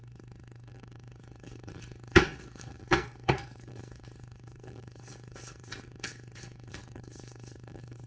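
A tarot deck handled on a cloth-covered table. About one and a half seconds in come three sharp knocks, then a run of soft card clicks and rustles as the deck is shuffled to draw clarifying cards.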